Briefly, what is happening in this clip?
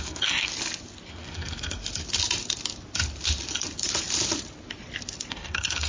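Knife blade cutting and scraping through bars of dry soap in repeated strokes, with crisp crunching as chunks and flakes break away.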